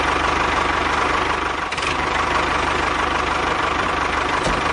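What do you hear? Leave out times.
Small motor of a miniature model tractor running steadily with a whir and faint clicks now and then.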